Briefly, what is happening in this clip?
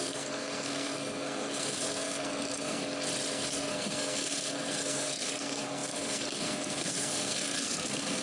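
Kärcher K5 pressure washer running steadily with a humming pump motor, while water sprays with a hiss inside a rotary patio surface-cleaner attachment pushed over stone paving slabs.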